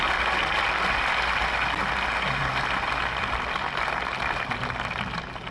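Studio audience applause fading away steadily to near quiet.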